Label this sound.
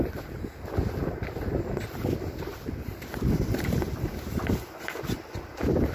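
wind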